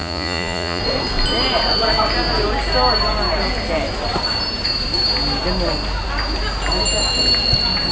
tokyo, asakusa, stores, wind bells
a large scale of small stores leading to the asakusa temple - a t one store an ensemble of wind bells
international city scapes - social ambiences and topographic field recordings
28 July 2010, 07:38